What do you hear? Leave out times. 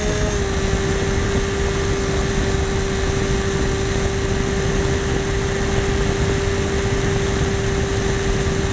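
FPV model airplane's motor and propeller running in flight as heard from the onboard camera: a steady whine over a rushing wind noise.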